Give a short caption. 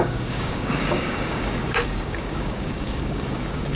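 Sake poured from a small ceramic flask into little ceramic cups.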